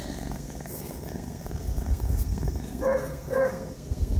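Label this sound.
cat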